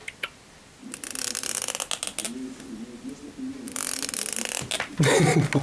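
Comb teeth flicked with a thumbnail: a fast crackling run of tiny clicks, twice, each about a second long. Just before the end, a louder short rustling thump.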